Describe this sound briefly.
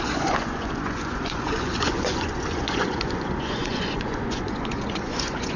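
Water splashing and trickling as a hooked carp thrashes at the surface close to the bank and is drawn into a landing net.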